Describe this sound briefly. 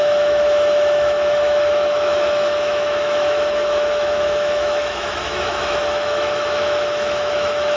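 Electric paint sprayer running steadily, its hose-fed turbine blowing air to the spray gun as paint is sprayed, with a constant whine.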